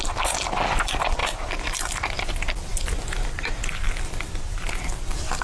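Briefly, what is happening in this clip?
Close-miked eating.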